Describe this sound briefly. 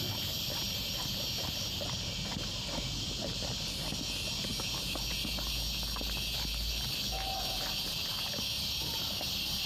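A dog eating dry kibble, its chewing heard as scattered small crunches and clicks, over a steady high insect chorus of crickets chirring.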